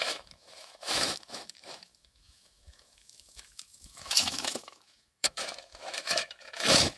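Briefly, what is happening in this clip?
A steel shovel scraping and digging into stony, gravelly ground.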